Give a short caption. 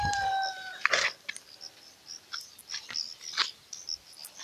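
A rooster crowing.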